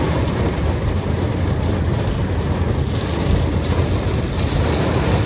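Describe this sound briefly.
Heavy rain falling on a car, heard from inside the cabin as a steady, dense noise.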